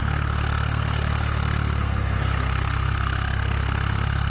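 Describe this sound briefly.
Lindner 1600A tractor's diesel engine running while driving, heard close to its vertical exhaust stack.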